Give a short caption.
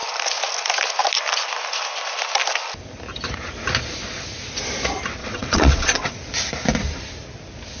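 Adjustable wrench clicking and clinking on the steel plate and 3/8 all-thread bolts of a homemade gearshift knob puller as the bolts are tightened in turn, jacking a pressed-on shift knob up its shaft.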